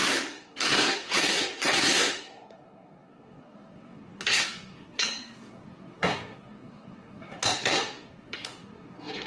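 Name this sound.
impact wrench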